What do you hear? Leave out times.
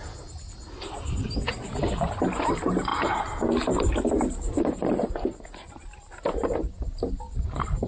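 Water sloshing and splashing around a paddleboard, with irregular knocks and clicks on the board and gear as a fish is worked out of submerged branches.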